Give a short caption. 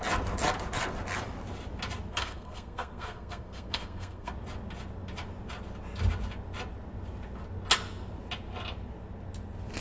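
Hand ratchet clicking in long runs, with short pauses, as the nuts are backed off the panhard rod bolts on a Toyota Land Cruiser's rear axle. A few louder single knocks stand out.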